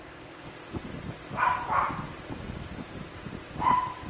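A dog barking in short yips: two close together a little under two seconds in, and one brief yip near the end.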